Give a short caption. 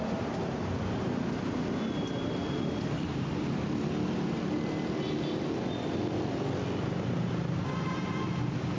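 Steady noise of heavy, slow city traffic, cars and many motorcycles, with a few brief faint high tones now and then.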